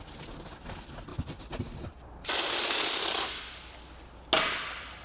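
Soft brush scrubbing around a car badge, then two loud hissing bursts of liquid cleaner being sprayed. The first starts about two seconds in, holds about a second and trails off. The second starts suddenly about four seconds in and fades.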